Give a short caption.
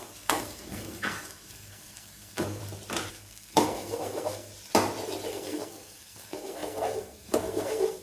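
Metal spoon scraping and knocking against an aluminium kadai as raw papaya cubes and small onions stir-fry in sizzling oil.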